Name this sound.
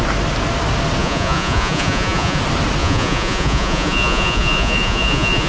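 train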